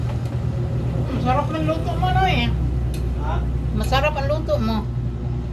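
A woman speaking in a few short phrases over a steady low rumble.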